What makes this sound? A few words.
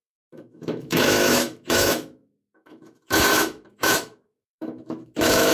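impact wrench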